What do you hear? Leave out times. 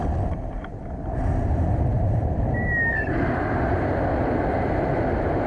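Wind rushing over the microphone of a camera held out on a selfie stick during a tandem paraglider flight. The noise is loud and steady, with a few brief lulls.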